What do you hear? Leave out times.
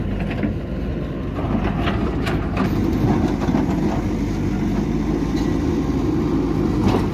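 JCB 3DX backhoe loader's diesel engine running under load as its backhoe bucket digs into hard, stony ground, with several sharp knocks and scrapes of the bucket teeth on rock.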